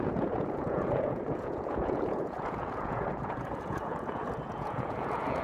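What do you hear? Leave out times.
Twin jet engines of an F/A-18 Hornet fighter in a display flight, a continuous rushing roar.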